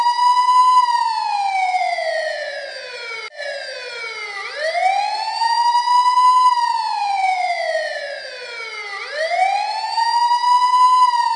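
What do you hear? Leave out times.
Wailing siren.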